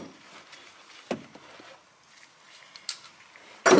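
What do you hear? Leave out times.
Irregular metal clicks and clinks of a ratchet and socket loosening the far-side nut that holds the brake master cylinder to the brake booster.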